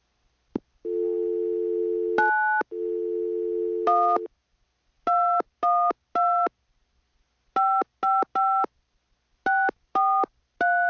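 Telephone line: a click, then a steady dial tone broken by a keypress. After that, about a dozen touch-tone keypress beeps dial a number in uneven groups, ending in a brief low tone just before the call connects.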